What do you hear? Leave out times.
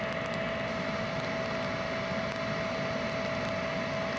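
Embraer 170 with General Electric CF34 turbofan engines at taxi power: a steady jet whine with one strong held tone over a constant rushing noise.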